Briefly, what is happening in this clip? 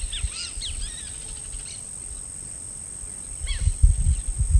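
Outdoor nature soundscape: wild birds calling in scattered chirps.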